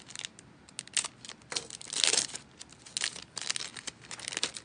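Foil wrapper of a Topps Garbage Pail Kids Chrome trading-card pack being torn open and crinkled, a quick run of crackles loudest about two seconds in.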